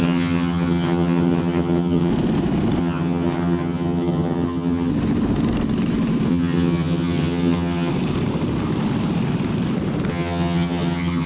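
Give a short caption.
Mini bike engines running steadily while riding, a continuous loud drone with no letup.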